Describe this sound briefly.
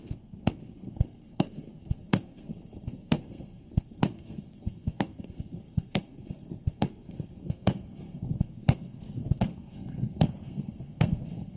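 Aerial firework shells bursting in a fireworks display.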